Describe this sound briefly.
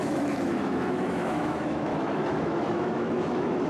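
Several race trucks' engines running hard around an oval, passing one after another, each pass sliding down in pitch as it goes by.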